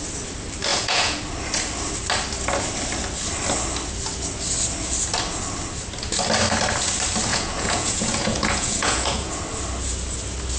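Molded baking-soda shapes being broken and crumbled by hand: faint, scattered crunching and crackling, with a sharper crack about a second in and a busier burst of crunching around six and a half seconds in.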